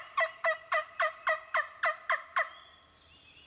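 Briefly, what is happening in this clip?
Handmade wing bone turkey call yelping.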